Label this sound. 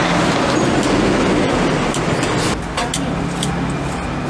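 traffic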